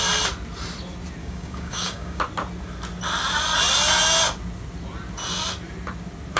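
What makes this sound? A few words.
power drill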